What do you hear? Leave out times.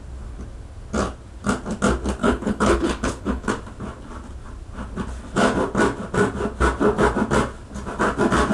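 A kitchen knife scrapes and slices through the packing tape on a cardboard shipping box in a long run of quick scratching strokes.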